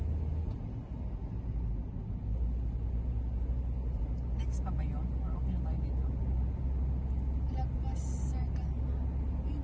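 Car cabin road noise while driving: a steady deep rumble that eases briefly about half a second in, then carries on.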